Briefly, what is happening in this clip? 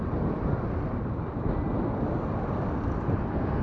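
Steady wind and road noise heard from a vehicle moving along a road, with traffic passing close by and swelling louder now and then.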